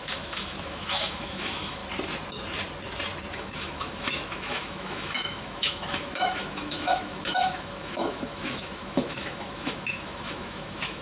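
Eating at a table: a metal fork clicking and scraping against a bowl of noodles, mixed with chewing. Sharp small clicks come irregularly throughout, with a few louder ones between about five and eight seconds in.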